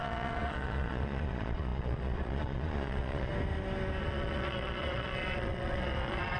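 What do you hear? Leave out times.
Onboard sound of a racing motorcycle's engine at high revs, with wind rumbling on the microphone.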